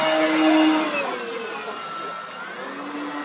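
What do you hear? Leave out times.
Flex Innovations Mamba 10 electric RC plane's motor and propeller whining as it throttles up for takeoff.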